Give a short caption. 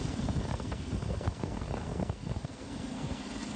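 Go-kart engine running as the kart drives along a road.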